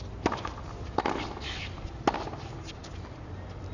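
Tennis ball struck by rackets three times in a short point, a serve and two shots, sharp pops about a second apart over steady low stadium ambience.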